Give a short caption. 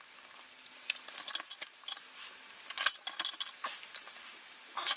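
Irregular clicks, scrapes and rattles of small metal parts being handled: the circuit boards, aluminium shield covers and screws of an RV671 aircraft navigation receiver being worked back into its metal case.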